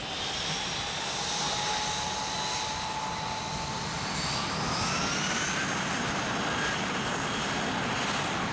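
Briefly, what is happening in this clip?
Jet engines of a Spanair Airbus A320 spooling up to takeoff thrust.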